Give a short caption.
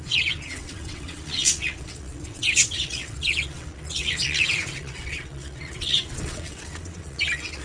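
Budgies chirping and chattering in quick runs of short, high chirps, over a steady low hum.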